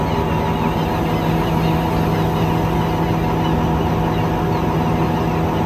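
Truck-mounted mobile crane's engine running steadily, driving the crane's hydraulics while a yacht hangs from the hook, with an even hum.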